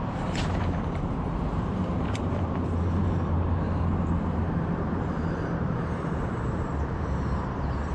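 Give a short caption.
Outdoor riverside ambience: a steady rush of moving water.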